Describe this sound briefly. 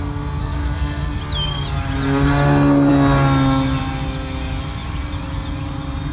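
Distant buzz of a small foam RC plane's brushless electric motor and 7x3 propeller in flight.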